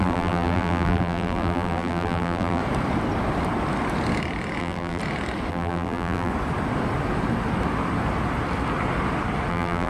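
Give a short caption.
A Boeing 767's twin jet engines on final approach: a steady, loud rushing noise.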